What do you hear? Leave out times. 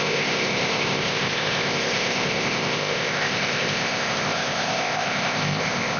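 2009 Jeep Patriot's 2.4-litre four-cylinder engine idling steadily with the hood up, warming up after a cold start at 13 below zero.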